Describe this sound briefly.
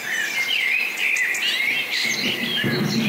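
Songbirds chirping and trilling continuously over a faint outdoor background.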